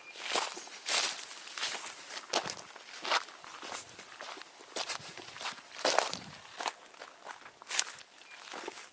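Footsteps on loose volcanic cinder and grass, an uneven step about every half second to second.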